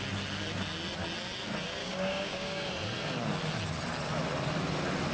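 Several compact demolition derby cars' engines running and revving at once, their pitch rising and falling over a loud, continuous din.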